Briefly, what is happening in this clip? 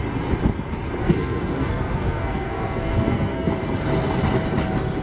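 Russian Railways passenger coaches rolling past at speed: a steady rumble of wheels on rail.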